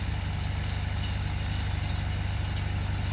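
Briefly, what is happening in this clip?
Diesel farm tractor engines running steadily under working load while pulling field implements.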